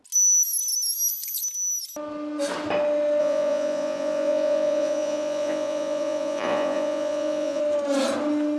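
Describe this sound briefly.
Hydraulic press's pump running with a steady hum while the ram forces a piston down into a steel cylinder die.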